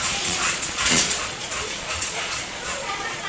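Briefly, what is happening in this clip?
Pug making short, thin whining sounds while scrambling after a laser dot, with scattered light clicks of its claws on a hardwood floor.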